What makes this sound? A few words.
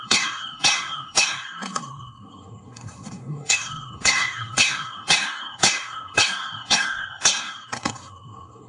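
hammer on metal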